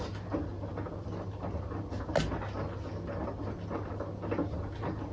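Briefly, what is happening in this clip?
Beko WTK104121W washing machine with its drum turning slowly: a steady low motor hum under soft, irregular thuds of wet laundry tumbling and water sloshing.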